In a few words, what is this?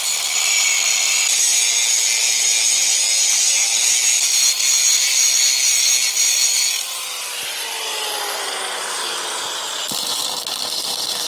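welding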